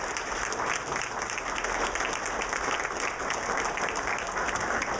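A room full of people applauding: dense, steady clapping that cuts off suddenly at the very end.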